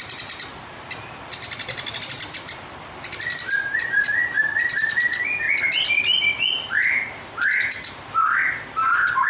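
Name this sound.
sparrow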